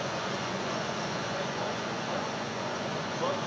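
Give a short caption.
Steady, loud machinery noise of a running sawdust-fired biomass steam boiler plant, its fans and combustion equipment working continuously without pause.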